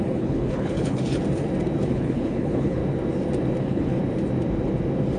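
Airbus A320 jet engines running at a steady, even power, heard from inside the passenger cabin by the wing, with a low rumble from the aircraft rolling on the ground. A few faint rattles about a second in.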